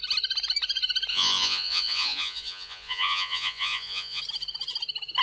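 Bird-trapping lure recording of the cuốc biển, a waterbird of the rail family, giving a continuous run of rapid, high, chattering calls.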